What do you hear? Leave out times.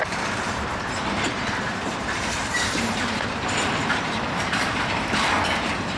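Intermodal freight cars rolling past on the rails.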